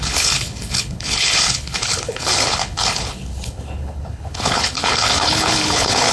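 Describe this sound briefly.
Live hens flapping and scuffling, with a crinkling rustle.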